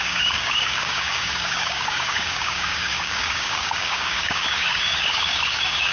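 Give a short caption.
Steady rushing sound of running water, like a stream.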